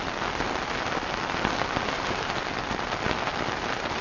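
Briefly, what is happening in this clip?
Steady light rain falling on a clear plastic umbrella canopy.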